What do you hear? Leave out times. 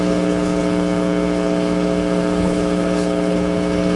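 Loud, steady electrical mains hum: a buzz made of a stack of fixed tones.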